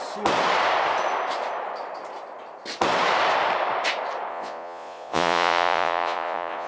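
Three rifle shots from a Springfield M1A, about two and a half seconds apart, the first about half a second in. Each report dies away slowly over about two seconds.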